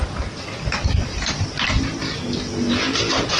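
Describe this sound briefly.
Several cats eating from food bowls: faint, irregular crunching and clicking of chewing.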